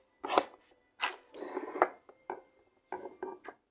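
Handling noise: a few short, separate rustles and clicks of small objects being moved and rubbed, with quiet gaps between.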